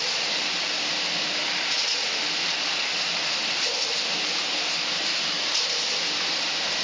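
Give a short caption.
Mortar mixer running steadily: a motor hum under a continuous rushing hiss of mortar and fibres churning in its steel drum.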